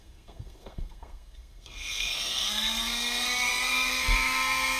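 Dremel rotary tool with a sanding drum switched on about two seconds in, its high whine rising as the motor spins up and then running steadily at speed. A light handling knock about four seconds in.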